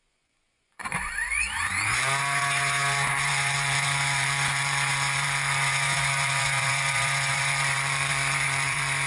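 Radian RC glider's electric motor and propeller spinning up about half a second in: a whine that rises quickly in pitch, then holds a steady, loud full-throttle drone.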